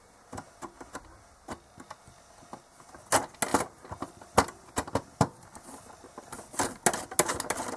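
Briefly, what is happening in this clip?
A small metal tool clicking and scraping against a nut on the back of a multimeter case as the nut is worked loose, in scattered short clicks and taps.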